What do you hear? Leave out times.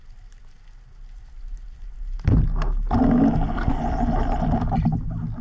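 Underwater camera sound of a spearfisher swimming up to the surface: water rushing against the camera housing, with irregular knocks and clicks from handling the speargun.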